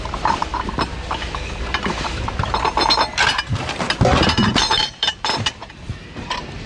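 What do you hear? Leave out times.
Hands rummaging through a bin of mixed secondhand goods: continual rustling and shuffling, with clinks and clatters of hard objects knocking together.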